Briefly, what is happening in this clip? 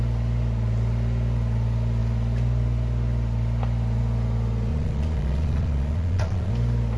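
Yanmar ViO17 mini excavator's three-cylinder diesel engine running steadily, with a few sharp knocks now and then.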